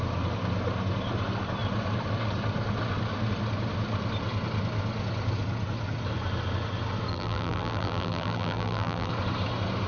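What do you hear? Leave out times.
Heavy diesel engine of earthmoving machinery running steadily: a loud, constant low drone.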